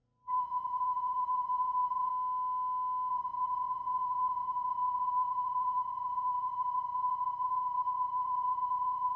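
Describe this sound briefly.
Videotape line-up test tone.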